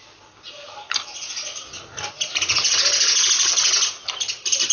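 Bird chirping: a rapid run of high, closely spaced notes that starts about two and a half seconds in and lasts about a second and a half.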